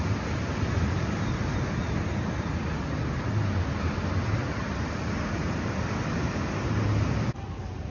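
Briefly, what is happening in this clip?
Ocean surf breaking on a beach, a steady rush of noise with wind buffeting the microphone.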